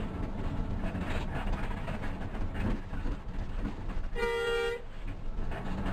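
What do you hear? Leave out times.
Hino RK8 260 bus under way, its engine and road noise heard steadily inside the cabin. A horn sounds in short blasts.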